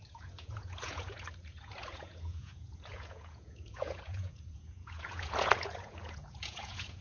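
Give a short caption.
Swamp water splashing and trickling: small irregular drips and sloshes.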